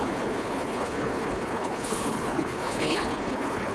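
Steady road and engine noise inside the cab of a moving Mercedes-Benz Sprinter 313 CDI van, its four-cylinder diesel running at cruising speed with tyre rumble from the road.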